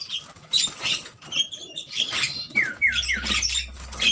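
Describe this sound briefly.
Javan mynas calling in fast runs of short, high notes.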